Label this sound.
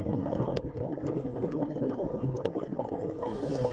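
scuba bubbles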